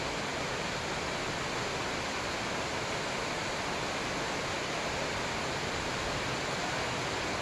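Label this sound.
noise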